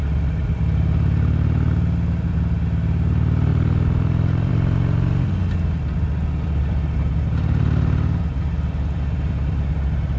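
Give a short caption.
Harley-Davidson Sportster's air-cooled V-twin engine running on the move, its pitch rising and falling a few times as the throttle is opened and closed.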